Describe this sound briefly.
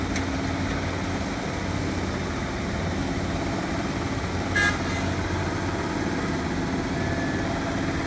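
Heavy diesel engines of a crawler pile-driving rig and an excavator running steadily, a low engine hum.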